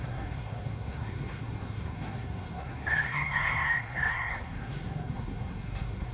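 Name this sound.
rooster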